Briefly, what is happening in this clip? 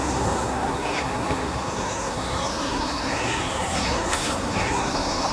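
Several birds chirping and calling in short, quick phrases over a steady outdoor background hiss.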